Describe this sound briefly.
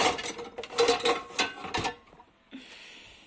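Bosch dishwasher's loaded racks rattling, with crockery clinking, as the racks are pushed in and the door is shut, ending with a click from the door. The door fails to latch.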